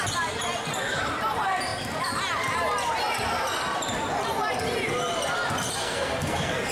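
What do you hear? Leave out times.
Basketball dribbling and bouncing on a hardwood gym court during live play, with players and spectators shouting and talking, echoing in the gymnasium.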